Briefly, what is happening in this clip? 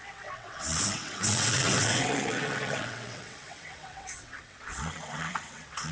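A minibus engine revving in repeated surges as it crawls over a rough, rocky dirt road.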